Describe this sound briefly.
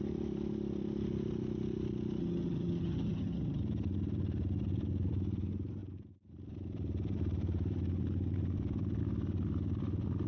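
Sport quad's 450 single-cylinder four-stroke engine running close by, held mostly steady with a few revs rising and falling.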